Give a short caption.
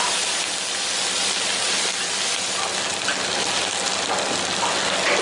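Chopped onions and green chillies sizzling in hot oil in a large kadai, stirred and scraped with a metal perforated ladle, with scattered clicks from the ladle.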